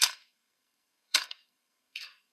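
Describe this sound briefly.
Spring-powered pump-action airsoft shotgun, a Mossberg Chainsaw 500 replica, being pumped and fired again and again.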